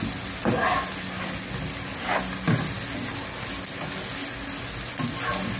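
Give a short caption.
Shredded chicken, onions and green chillies sizzling in oil in a non-stick kadai as a spatula stirs and scrapes them. A few sharp knocks of the spatula against the pan come through.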